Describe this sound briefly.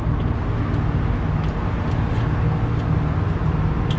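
Steady low drone of running rooftop HVAC machinery, with a few sharp clicks and taps scattered through it as a circuit-board module, its plug-in terminal connectors and a sheet-metal panel are handled.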